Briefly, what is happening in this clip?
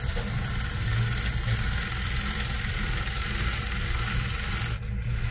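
Athearn Blue Box model locomotive running on track under its newly fitted DCC decoder: a steady motor hum with the rattle of gears and wheels on rail.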